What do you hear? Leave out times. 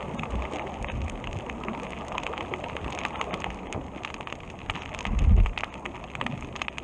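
Underwater reef ambience: a dense, steady crackle of tiny clicks, the sound of snapping shrimp.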